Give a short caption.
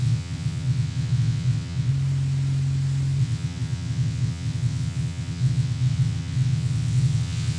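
Ultra-high-pressure water-blasting equipment running: a steady low drone with a faint high hiss that swells now and then.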